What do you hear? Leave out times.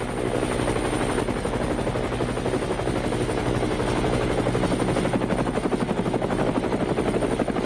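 Helicopter running.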